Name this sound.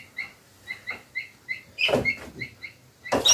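chick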